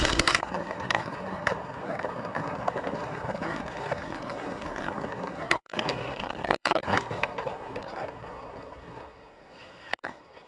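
Steady vehicle noise that slowly fades. It is dotted with a few sharp clicks and breaks off briefly twice near the middle.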